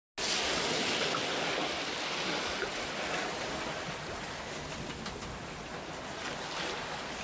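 Wind and choppy sea rushing past a sailboat under way, a steady wash of noise. It starts suddenly about half a second in.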